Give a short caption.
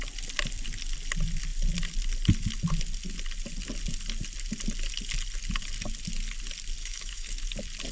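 Underwater sound picked up by the diving camera: a dense crackle of sharp, irregular clicks over a steady water hiss.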